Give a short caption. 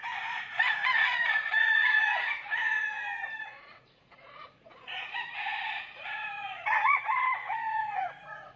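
Several gamefowl roosters crowing one after another, their crows often overlapping, in four loud bouts with fainter crows in the gaps between.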